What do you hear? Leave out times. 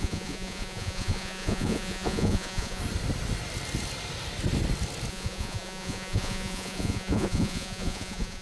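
Steady jet aircraft noise on an airport apron, a continuous rushing hum with a high hiss.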